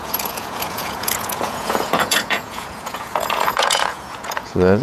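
Small metal chainsaw tools clinking and rattling as a fabric toolkit pouch is opened and emptied onto a table, with rustling of the pouch and a string of short clicks and knocks.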